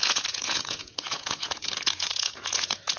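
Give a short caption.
Foil trading-card pack wrapper crinkling and tearing as it is pulled open by hand: a run of irregular crackles.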